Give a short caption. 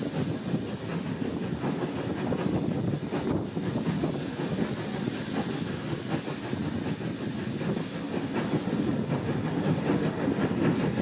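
A steam locomotive hauling a train at speed, a steady hiss and rush of steam and exhaust mixed with the carriage wheels running on the rails. It is heard from an open carriage window.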